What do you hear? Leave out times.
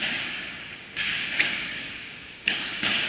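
Padel balls being struck and bouncing.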